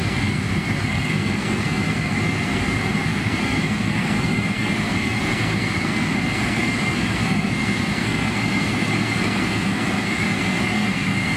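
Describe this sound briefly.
Boeing 777-300ER's GE90-115B turbofan engines running steadily at taxi power, heard from inside the cabin: a low rumble with a steady high whine over it.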